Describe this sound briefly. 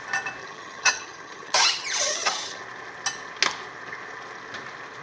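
Pans of brown stew red snapper and steamed cabbage sizzling steadily on a gas stove.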